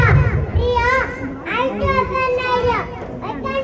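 Two young children speaking into handheld microphones, their high voices amplified, in short phrases.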